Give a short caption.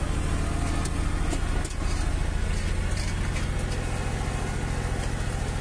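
Zetor 5011's three-cylinder diesel engine running steadily under load while pulling a two-furrow plough, heard from inside the tractor cab.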